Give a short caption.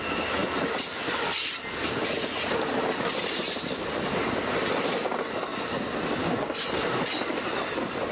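Amtrak passenger train passing close by: a GE Genesis diesel locomotive hauling bilevel Superliner cars.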